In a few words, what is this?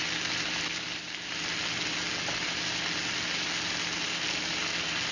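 frying food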